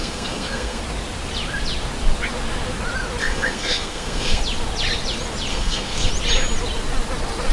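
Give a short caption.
Several birds calling: short chirps, whistled notes and rapid trilled call series.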